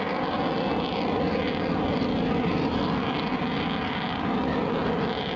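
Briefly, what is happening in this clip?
F-22 Raptor's twin F119 afterburning turbofans, heard as loud, steady jet noise while the fighter flies overhead.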